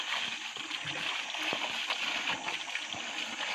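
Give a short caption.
Water running from a hose pipe and splashing as clothes are rinsed under it and dunked in a bucket of water.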